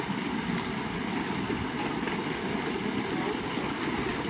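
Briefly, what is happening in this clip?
Water gushing steadily from an irrigation pipe into a stone tank and spilling over its edge onto stones in a continuous splashing rush.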